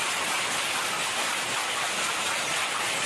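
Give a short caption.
Many power looms running at once: a loud, dense, steady mechanical clatter of the looms weaving.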